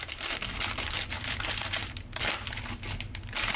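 A foil-lined plastic snack packet crinkling as it is cut open with scissors and pulled apart by hand, in irregular crackles.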